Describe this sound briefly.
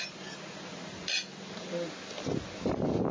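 Metal spoons clinking and scraping against bowls at a meal, a few sharp clinks spread through the moment.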